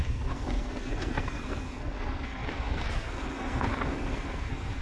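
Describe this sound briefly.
Orbea Wild FS electric mountain bike riding over rocky dirt singletrack: wind rumbling on the microphone, tyres crunching over gravel, and many scattered clicks and rattles from stones and the bike's parts.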